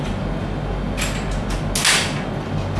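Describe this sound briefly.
Clicks and taps of a nylon compact safety padlock and plastic lockout hasp being opened, taken off a valve lockout and handled, over a low steady hum.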